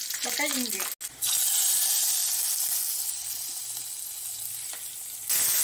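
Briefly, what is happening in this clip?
Garlic, dried red chillies and curry leaves sizzling in hot oil in a small iron tempering ladle.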